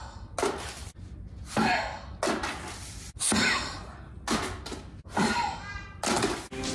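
About eight short, sharp puffs and thunks as paper rockets are blown by breath out of a paper launcher tube.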